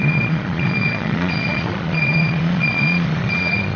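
A vehicle's reversing alarm beeping steadily, one short high beep about every three-quarters of a second, over the low hum of a vehicle engine running.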